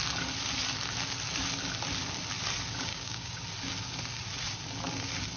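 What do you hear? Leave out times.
Diced green beans and carrot sizzling in hot oil in a wok, stir-fried with a spatula that scrapes and pushes them around the pan in repeated strokes.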